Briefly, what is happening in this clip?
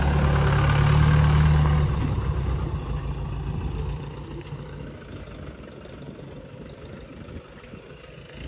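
Willys jeep's engine running as it drives over grass and up a muddy slope.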